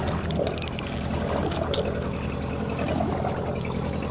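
Boat motor running steadily, with water splashing and rushing against the hull, and a few light clicks in the first two seconds.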